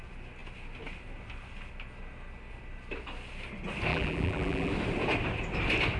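Kintetsu 8600-series electric train running on the rails: a steady rumble that grows louder about three and a half seconds in, with a few sharp knocks from the wheels over the track near the end.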